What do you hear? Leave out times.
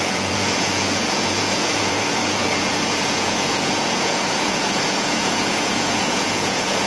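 BHEL-built steam turbine and its turbine-hall machinery running: a steady, loud rushing noise over a low hum that wavers slightly in strength.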